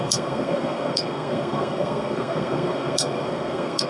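Four sharp computer mouse clicks at uneven intervals, heard faintly against quiet room tone as on-screen elements are selected and dragged.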